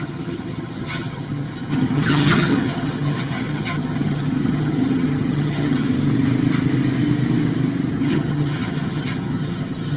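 A motor vehicle's engine comes in suddenly about two seconds in and runs steadily at a low, even pitch, easing off near the end.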